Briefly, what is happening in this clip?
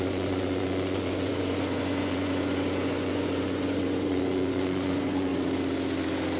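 Generac MD600 600 kW diesel generator set running steadily, its Doosan P222FE V12 diesel engine holding an even, unchanging drone.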